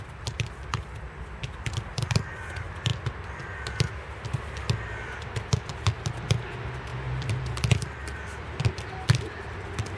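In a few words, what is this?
football kick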